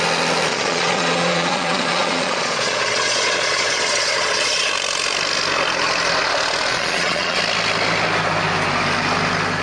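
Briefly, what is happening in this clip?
John Deere 8400 tractor's six-cylinder diesel engine running steadily under heavy load, dragging a seven-shank Alpego Cracker ripper deep through compacted soil; the engine is straining against the draft.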